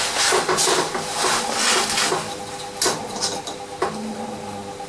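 Handling of small metal hand tools: rustling and scattered light clicks, then a sharp metal click about three seconds in and a softer tap about a second later as a micrometer is set against the lathe's parting tool tip. A faint steady hum runs underneath.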